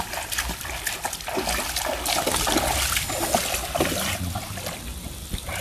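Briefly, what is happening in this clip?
Water trickling and splashing, with small irregular clicks and knocks.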